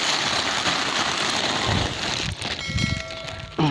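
Clear plastic bags of gift goods rustling and crinkling as a hand handles them, with a few dull knocks; a man's voice begins near the end.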